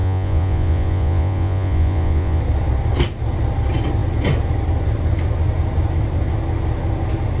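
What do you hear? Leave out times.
Diesel engines of KTR8000-series railcars running with a steady low rumble as the cars creep together for coupling.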